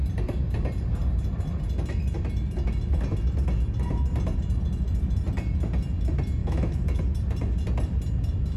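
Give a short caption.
Freight train of Union Pacific covered hopper cars rolling past, a steady low rumble with rapid clicking and clatter from the wheels going over the rail joints.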